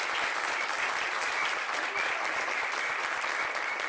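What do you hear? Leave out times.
Audience applauding, starting suddenly.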